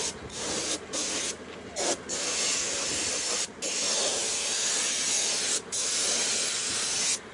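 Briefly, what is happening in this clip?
Gravity-feed air spray gun spraying paint onto a tractor: a steady compressed-air hiss, broken by many short pauses as the trigger is let go.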